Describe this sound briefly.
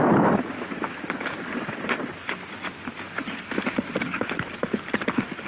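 Gunfire on an early-1930s film soundtrack.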